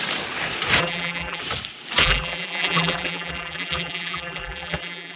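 Wooden sticks being chopped by hand: a few sharp, irregular knocks, the loudest about two seconds in, with scraping and rustling between them.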